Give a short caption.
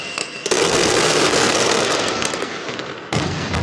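Fireworks display finale: dense crackling with a high hiss that slowly drops in pitch.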